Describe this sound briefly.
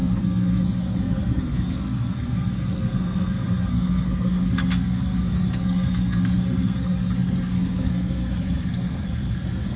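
Jet airliner's engines at taxi idle, heard from inside the passenger cabin as a steady low rumble with a constant hum. A couple of faint clicks sound over it.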